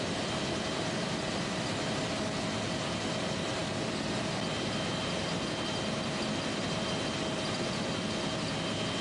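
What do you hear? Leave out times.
UH-1 Huey helicopter in cruise flight, heard from inside the cockpit. The turbine engine and rotor give a loud, steady rumble with a constant whine on top.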